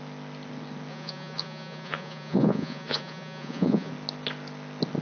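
Computer mouse clicking a few times, with some slightly heavier knocks, over a steady low electrical hum.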